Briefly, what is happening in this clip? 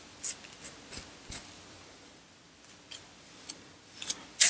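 Fingernails scratching a dry, flaky scalp with dandruff.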